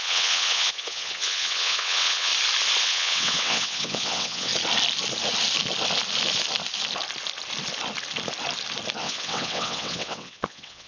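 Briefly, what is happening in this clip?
Katla fish pieces coated in salt and turmeric frying in hot mustard oil in a karahi, a loud, steady sizzle full of crackles.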